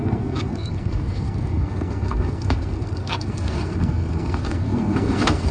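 A cast net being hauled aboard and shaken out over the boat's livewell: a few scattered knocks and clicks, the sharpest about five seconds in, over a steady low rumble of wind on the microphone.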